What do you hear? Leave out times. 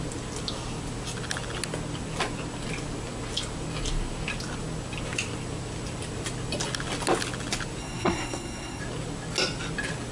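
Forks clinking and scraping against plates as two people eat, in irregular sharp clicks.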